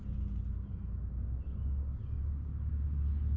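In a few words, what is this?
outdoor ambience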